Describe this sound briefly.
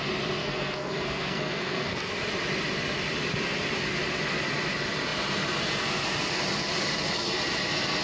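Truck-mounted carpet-cleaning unit running steadily, heard as a constant hum with hiss.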